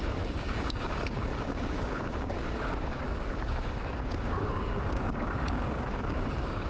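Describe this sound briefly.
Steady wind rumble on an action camera's microphone while riding a mountain bike down a dirt and gravel trail, with the tyres crunching over the surface and small clicks and rattles from the bike.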